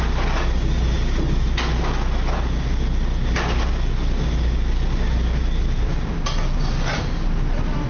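Metal sauté pans clanking and scraping on a gas range's grates, several sharp clatters spread through, over the steady low hum of a commercial kitchen's ventilation.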